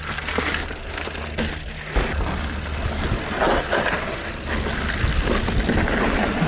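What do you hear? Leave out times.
2021 Ibis Ripmo AF mountain bike riding over a dirt and rock singletrack: tyres rolling and crunching, with the bike clattering and knocking over bumps.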